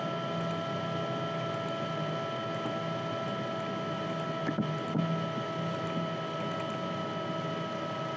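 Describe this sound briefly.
Steady electrical hum and hiss of the recording setup.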